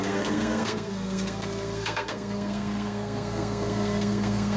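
Flatbed tow truck's engine and PTO-driven hydraulics running under load as the Jerr-Dan rollback bed tilts up and slides forward with a pickup on it, a steady mechanical hum. Sharp metallic clicks and clunks come about a second in and again about two seconds in.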